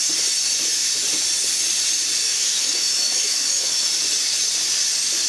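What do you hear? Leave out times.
Covered hopper cars of a freight train rolling past, their steel wheels on the rails making a steady high hiss with a faint rumble underneath.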